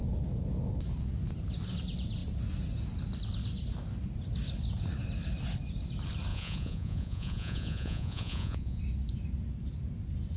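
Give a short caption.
Outdoor ambience: birds chirping and warbling at intervals over a steady low rumble, with a few faint clicks and knocks.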